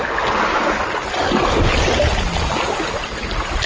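Sea water washing and sloshing, with a single sharp click near the end.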